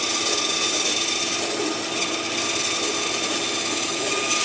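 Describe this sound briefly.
Band saw running and cutting through a wooden board along a curved outline, a loud steady whine with the buzz of the blade in the wood, in several stretches with brief breaks.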